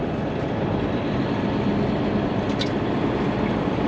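Steady drone inside a Hino semi-truck's cab while it drives: diesel engine hum and road noise, even and unbroken.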